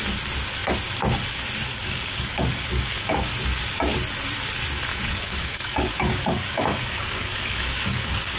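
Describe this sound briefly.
Diced onions and bell peppers sizzling steadily in a frying pan while a wooden spoon stirs them, with scattered clicks of the spoon against the pan.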